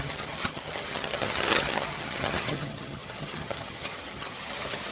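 Dense crackling and rustling made of many small clicks, loudest about two seconds in.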